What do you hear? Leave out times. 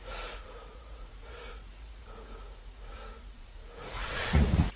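A person's breathing: a series of faint breaths.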